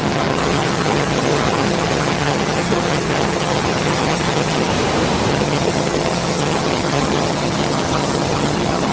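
Steady rush of whitewater river rapids, water churning and pouring over rocks.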